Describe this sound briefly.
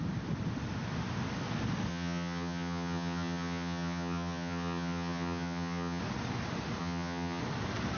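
Miniature steam locomotive hauling a passenger train on ground-level track.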